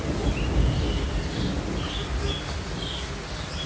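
A bird giving a string of short, high chirps over a steady low rumble and hiss of stormy weather.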